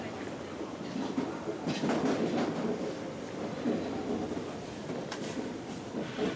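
Cabin running noise of an Osaka Municipal Subway 20 series train: a steady rumble of wheels on the rails, swelling louder about two seconds in, as the train runs into a station.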